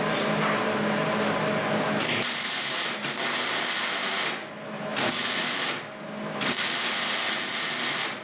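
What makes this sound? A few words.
MIG welder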